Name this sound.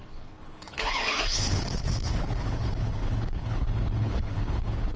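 truck engine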